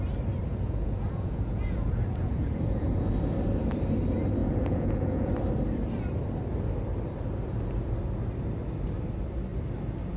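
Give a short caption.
Steady low rumble of engine and airflow noise inside an airliner cabin, with faint voices in the background.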